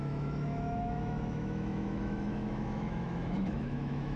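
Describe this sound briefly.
Subaru Impreza WRX STI rally car's turbocharged flat-four engine under hard throttle.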